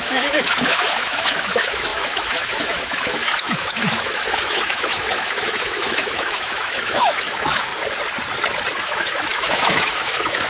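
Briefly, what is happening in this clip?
Shallow muddy water trickling steadily through a drain channel.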